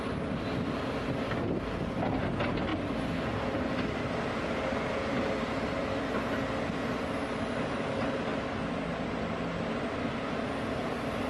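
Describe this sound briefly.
Diesel engines of a Sumitomo SH210 hydraulic excavator and a tipper dump truck running steadily.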